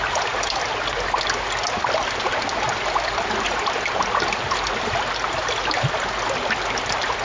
Sound of water, Small streams, Streams and Drop
Zoom H2n MS+XY
Puli Township, Nantou County, Taiwan, 28 April 2016, ~10:00